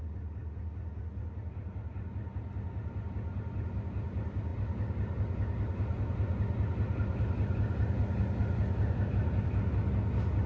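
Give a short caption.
D19E diesel-electric locomotive's engine running with a low, throbbing rumble that grows steadily louder.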